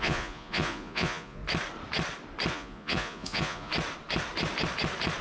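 Airsoft gun firing about fourteen single shots in a row, roughly two a second, coming faster toward the end.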